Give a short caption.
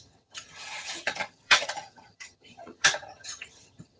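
Mouth sounds of someone eating rice and chicken curry by hand: chewing and wet lip smacks as short, irregular clicks, a few of them sharper.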